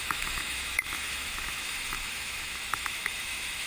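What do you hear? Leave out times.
A steady hiss of rain and handling noise from a hand-held camera carried while walking, with scattered clicks.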